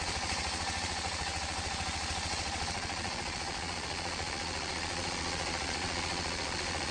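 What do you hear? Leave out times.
Large band sawmill running steadily, its wide blade cutting a rain tree log into slabs, with a constant low machine hum under the sawing. One sharp knock late on.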